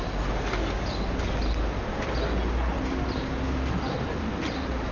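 A small bird chirping in short calls about once a second, with scattered sharp clicks and a low rumble underneath.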